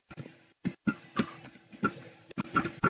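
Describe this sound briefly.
Computer keyboard keys being typed and deleted in an irregular run of faint clicks.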